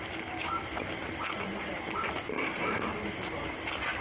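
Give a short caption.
Close eating sounds of rice and fish curry eaten by hand: chewing and wet mouth clicks with the odd tap of fingers on a steel plate. Behind them runs a steady high-pitched, rapidly pulsing insect trill, like crickets.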